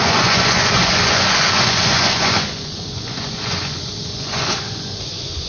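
Thin plastic bag crinkling and rustling as it is handled, for about the first two and a half seconds; after that only a faint hiss with a couple of soft rustles.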